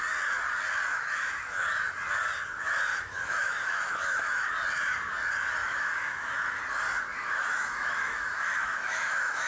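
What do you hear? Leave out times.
A flock of crows cawing all at once in a dense, unbroken chorus: crows crying over one of their flock that has fallen injured.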